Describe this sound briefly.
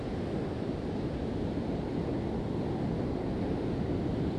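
Heavy surf breaking and washing up the beach in a steady wash of noise, with wind rumbling on the microphone.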